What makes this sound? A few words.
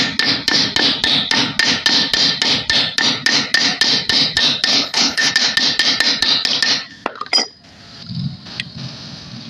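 hammer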